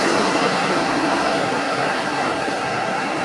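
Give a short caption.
Diesel locomotive DF.2010 running steadily close by, a loud mechanical drone with a steady hum.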